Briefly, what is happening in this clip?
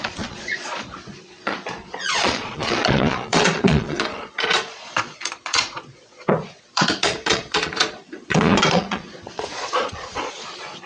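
A dog whining and giving short vocal sounds, with irregular knocks and handling noise in between.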